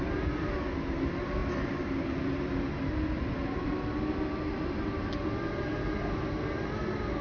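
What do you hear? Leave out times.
Segway personal transporters' electric drive motors whining as they roll slowly, the pitch of the whine drifting up and down with speed, over a steady rumbling noise.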